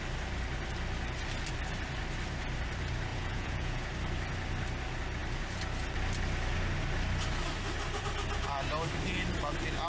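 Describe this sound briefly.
Semi-truck diesel engine running with a steady low rumble heard from inside the cab.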